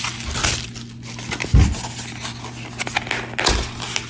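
Plastic bubble wrap crinkling and rustling as it is pulled off a small cardboard box, with a dull thump a little under two seconds in. Near the end come several sharp clicks and taps as the box's cardboard flaps are pried open.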